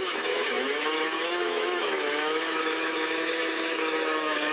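Two-stroke chainsaw engine running steadily. Its pitch wavers a little in the first couple of seconds, then holds steady.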